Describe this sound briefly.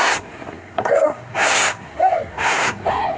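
Latex balloon being blown up by mouth: a run of quick breaths in and puffs of air pushed into the balloon.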